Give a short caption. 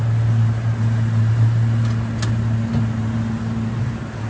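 Small boat's motor running steadily.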